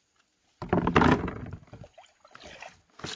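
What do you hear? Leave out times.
Water sloshing and splashing in a plastic basin as hands scrub and rinse peeled root vegetables, coming in irregular bursts with louder splashes and pours now and then.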